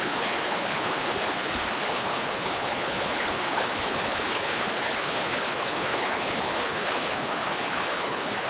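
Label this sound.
floodwater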